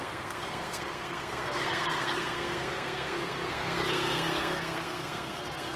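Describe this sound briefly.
Street traffic: cars and motorbikes passing on the road.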